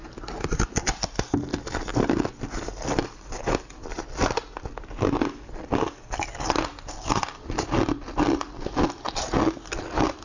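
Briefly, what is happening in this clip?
Dense, rapid crunching and crumbling of a dry, powdery green star-shaped cake, broken apart by hand and bitten and chewed, with many small crackles in quick succession.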